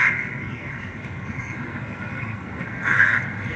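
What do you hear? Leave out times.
Crows cawing.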